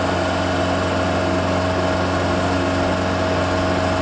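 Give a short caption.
Skid-steer loader's engine running with a hydraulic cold planer attachment.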